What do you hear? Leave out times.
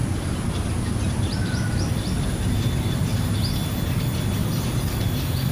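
Outdoor ambience.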